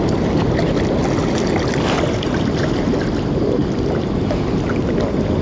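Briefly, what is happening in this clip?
Steady noise of harbour water lapping with wind on the microphone, and a few faint knocks.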